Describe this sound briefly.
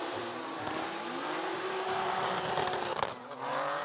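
Drift car engines revving hard, the pitch climbing and dropping again and again, with tyre squeal and sharp exhaust pops and bangs scattered through.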